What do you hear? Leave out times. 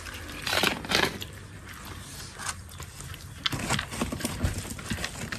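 Cats eating, crunching and chewing their food in irregular bursts of small crunches and clicks.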